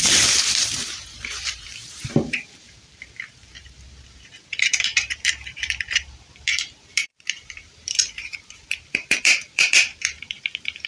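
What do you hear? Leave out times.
Hands handling a plastic fashion doll and its dress: irregular rustling of fabric with scattered small plastic clicks and taps.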